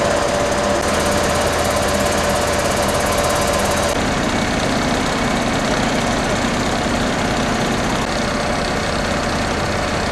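Steady running of idling fire-engine engines, with a constant hum over broad noise. It drops to a quieter background near the end.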